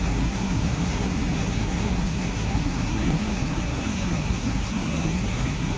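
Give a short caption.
A steady mechanical hum with a constant low tone, unchanging throughout.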